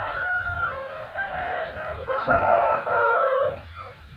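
Rooster crowing in the background, two long crows, the second louder and starting about two seconds in.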